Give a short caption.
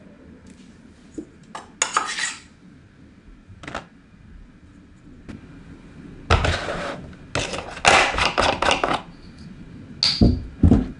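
Kitchen prep sounds of glassware: a few short taps and clicks and a single ringing glass clink.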